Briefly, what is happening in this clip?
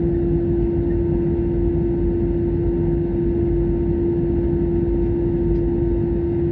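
Cabin noise aboard an Airbus A321neo: a steady jet-engine drone with one strong constant tone over a low rumble.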